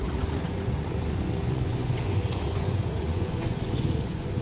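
Road traffic driving past at close range: the steady mixed engine and tyre rumble of cars, a pickup and motorcycles.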